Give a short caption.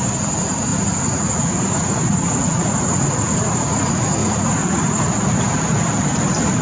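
Steady high-pitched drone of insects shrilling in the background, unbroken throughout.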